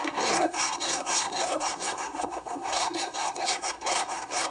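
Edge of a large coin rasping quickly back and forth over a scratch-off lottery ticket, scraping off the coating over the winning numbers in rapid, steady strokes.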